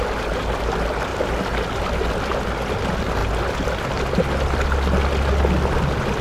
In the rocky coast, Brook
Sony PCM D50
New Taipei City, Ruifang District, 北部濱海公路, 12 July 2012